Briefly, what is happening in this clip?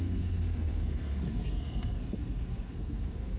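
Low, steady rumble of a car's engine and tyres on a wet road, heard from inside the moving car's cabin.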